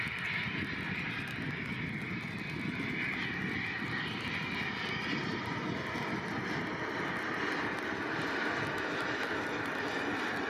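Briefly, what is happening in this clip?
Twin rear-mounted turbofan engines of a Cessna Citation business jet running at power as it rolls fast down a wet runway: a steady jet noise with a high whine, growing slightly louder.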